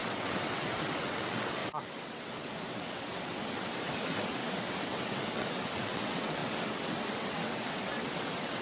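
Steady rush of falling water from a waterfall and its river, with a brief dropout about two seconds in.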